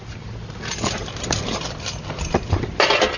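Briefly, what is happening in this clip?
Rummaging about in a car's cabin: rustling and scattered clicks.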